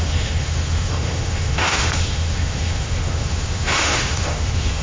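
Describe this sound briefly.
Insects chirring in a steady high-pitched drone over a low rumble, with three brief rustles.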